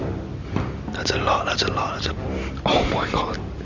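A man whispering in two short stretches.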